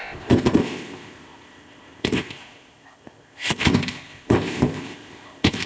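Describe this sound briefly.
Fireworks cakes firing.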